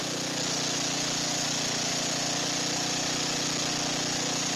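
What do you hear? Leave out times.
Riding lawn mower engine running steadily and loud while the front wheel churns through swamp water, with continuous splashing.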